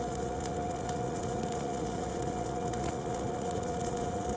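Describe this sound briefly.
Stick (SMAW) welding arc running a 7018 electrode on a horizontal 2G joint.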